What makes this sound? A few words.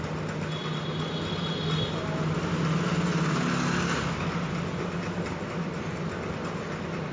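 mechanical hum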